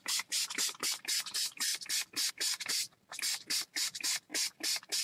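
Hand-pumped spray bottle of colour mist spritzed rapidly onto paper through a stencil: a fast run of short hisses, about four a second, with a brief pause about three seconds in.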